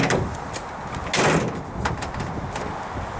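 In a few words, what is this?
tailgate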